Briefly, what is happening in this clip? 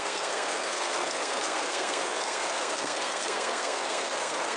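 Steady rain falling: an even hiss of many fine drops, bright and constant, with almost no low rumble.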